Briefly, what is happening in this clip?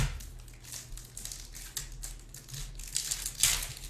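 Foil trading-card pack wrappers crinkling and rustling in irregular bursts as the packs are opened and the cards slid out.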